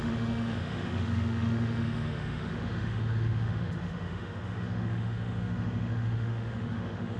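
Steady hum of a nearby mower's engine running at constant speed, with wind noise on the microphone.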